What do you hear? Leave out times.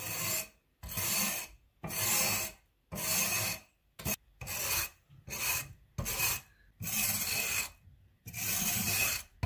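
Thick wire brush scrubbing flaky rust off an old steel sword blade by hand, a rasping back-and-forth scrape.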